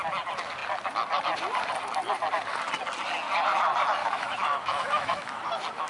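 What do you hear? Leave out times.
A flock of greylag geese honking and cackling without a break, many calls overlapping.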